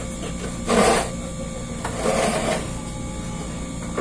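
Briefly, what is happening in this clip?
Coconut half scraped against a stool-mounted coconut grater.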